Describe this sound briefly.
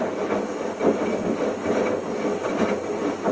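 Bosch Logixx WAS32461 washing machine drum turning a mini load of shirts through the main wash, with the laundry churning and scattered light clicks.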